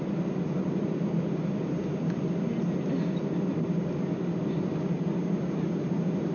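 Steady deep rumble inside an Airbus A319's cabin as the airliner taxis on the ground, its jet engines running at low taxi power.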